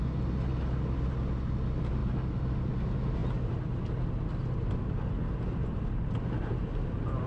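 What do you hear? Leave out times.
A truck's engine droning steadily with road noise, heard from inside the cab while driving at highway speed.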